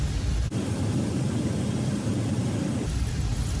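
Parts-washer solvent stream splashing over a small carburetor part held under the nozzle. An even hiss sets in abruptly under a second in and cuts off just after three seconds.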